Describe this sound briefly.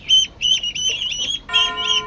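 Ducklings peeping.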